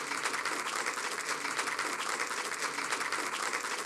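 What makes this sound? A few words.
applause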